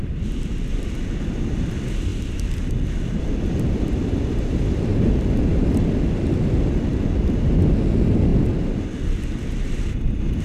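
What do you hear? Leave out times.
Airflow buffeting the microphone of a camera carried in flight under a tandem paraglider: a loud, steady low rumble of wind.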